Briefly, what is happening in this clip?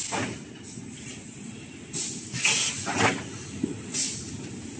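Automatic paper towel rewinding machine running with a steady rumble, broken by several short, sharp hisses of compressed air from its pneumatic parts.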